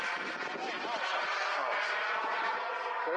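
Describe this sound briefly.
Radio-controlled model MiG-29 jet flying overhead.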